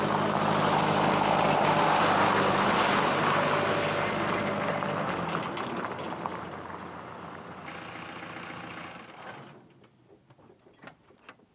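Pickup truck driving past on a gravel track, its engine hum and tyre noise swelling to a peak about one and a half seconds in and then fading as it pulls away and slows. The engine cuts off near nine and a half seconds in, leaving a few faint clicks.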